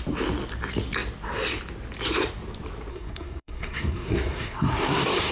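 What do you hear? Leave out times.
Close-miked eating of braised, fatty meat with skin: wet chewing, smacking and biting in uneven strokes.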